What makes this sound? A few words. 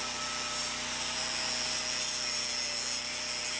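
angle grinder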